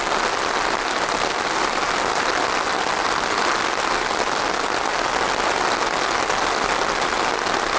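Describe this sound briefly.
Steady rain falling on trees, an even hiss with no let-up.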